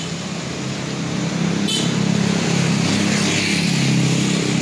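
A motor vehicle engine running with a steady low hum that grows louder about two seconds in, then eases slightly.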